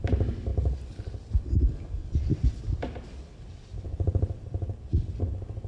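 Handling noise on a table microphone: irregular soft low thumps and knocks with some rumble, as things are moved about on and near the desk.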